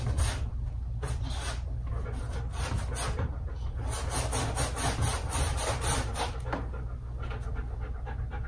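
A dog panting in quick, rhythmic breaths.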